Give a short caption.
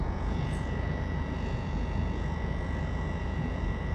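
Steady low rumble of a car moving slowly.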